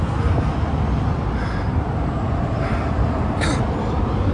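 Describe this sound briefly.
Steady rumble of busy highway traffic, vehicles passing.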